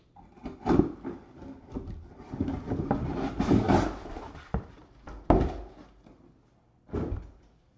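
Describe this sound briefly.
Cardboard boxes being handled and shifted on a table: irregular knocks, thuds and cardboard scraping.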